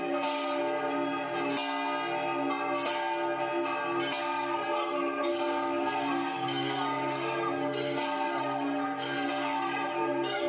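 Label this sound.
church bell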